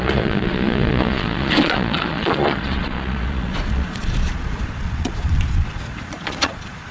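A few scattered sharp clicks and knocks of metal parts being handled in a Volkswagen Beetle's engine bay, over a steady low background rumble.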